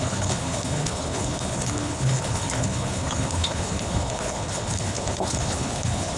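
Battered cauliflower pakoras deep-frying in hot oil in a wide metal pan: steady sizzling with many small pops and crackles. One sharp knock a little past halfway.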